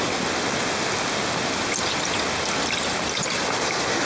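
Gasoline poured from a plastic bottle, trickling steadily and softly down the carburetor of a Ford 300 inline-six. The engine is being primed by hand for a cold start, to make up for its weak accelerator pump.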